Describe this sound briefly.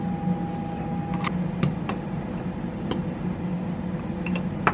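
A few clatters as the air fryer basket is loaded and shut.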